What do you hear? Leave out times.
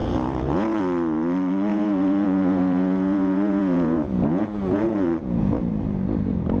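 Motocross bike engine running hard on a track lap, its revs climbing and dropping over and over as the rider accelerates, shifts and backs off for corners.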